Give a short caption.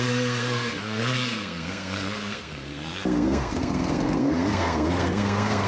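Dirt bike engine revving up and down under constantly changing throttle, rising and falling in pitch.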